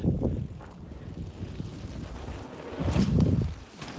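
Carbon-fibre enduro mountain bike rolling along a dirt jump trail, its tyres on the dirt growing loudest about three seconds in as it passes close by.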